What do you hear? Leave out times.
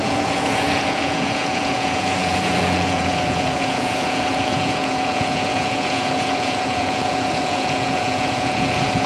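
Sur-Ron electric bike accelerating.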